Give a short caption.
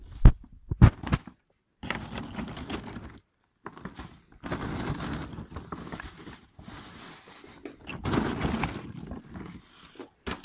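Paper and plastic bags rustling and crinkling in stops and starts as dried bread slices are handled.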